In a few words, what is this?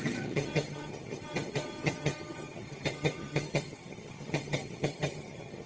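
passenger train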